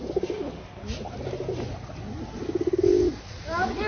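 Domestic pigeons cooing, with a longer, louder coo about three seconds in.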